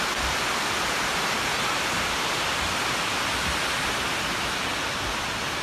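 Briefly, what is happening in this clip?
Steady hiss of ocean surf breaking along the beach, with wind rumbling on the phone's microphone.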